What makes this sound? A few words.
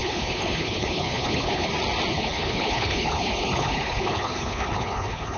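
model steam train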